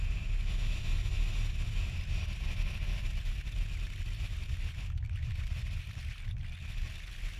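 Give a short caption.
Low, steady rumbling noise of a moving vehicle, with a fainter hiss above it.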